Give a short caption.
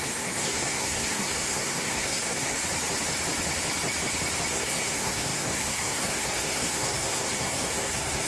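XG2000 automatic through-hole insertion machine running continuously as it inserts components into LED lamp circuit boards: a loud, steady mechanical noise with a high hiss and no pauses.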